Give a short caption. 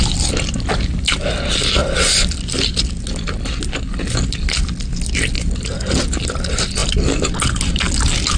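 Close-miked eating sounds: fingers squishing and scooping rice through oily, chilli-laden oseng mercon, mixed with chewing, with many short wet clicks and smacks throughout.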